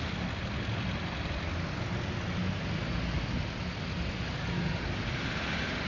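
Street traffic: car engines running and passing, a steady noise without break.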